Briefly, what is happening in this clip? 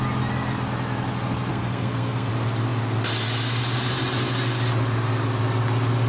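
An engine idling steadily.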